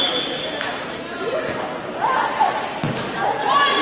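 A volleyball thumping twice in a gym: a light hit about a second in and a heavier one about three seconds in, amid shouts from players and spectators.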